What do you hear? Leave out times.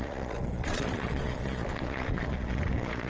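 Trek Marlin 6 hardtail mountain bike rolling down a loose gravel trail: steady tyre noise on gravel, with a few sharp knocks from the bike over bumps.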